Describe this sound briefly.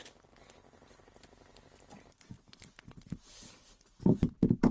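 A plastic spoon stirs and scrapes slime over lumps of dry ice in a glass bowl, making bursts of quick clicking, tapping and squelching with short pauses between them.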